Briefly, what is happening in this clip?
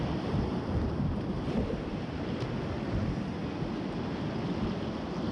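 Whitewater rapids rushing and churning close around a kayak, loud and steady.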